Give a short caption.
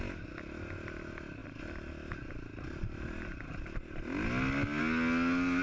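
Dirt bike engine revving up and down as it is ridden hard over rough off-road ground, with occasional sharp knocks.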